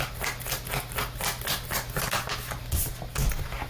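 A quick, even run of sharp clicks, about five a second, over a steady low hum.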